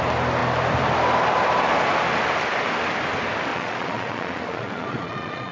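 Arena crowd applause, swelling about one and a half seconds in and then slowly dying away.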